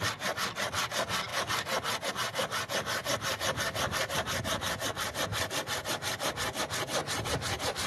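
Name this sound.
hand saw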